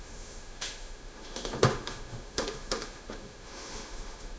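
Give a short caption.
Scattered light clicks and knocks of a hand screwdriver and small screws on the metal lid of a battery case as the lid is screwed back down.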